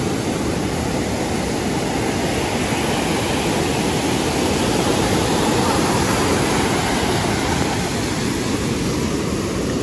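Ocean surf breaking on a sand beach: a steady low roar of waves that swells a little around the middle and eases slightly near the end.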